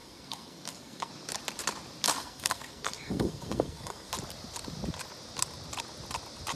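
Horse's hooves clip-clopping on pavement as it trots in hand, a quick run of sharp hoof strikes, with a couple of duller thumps around the middle.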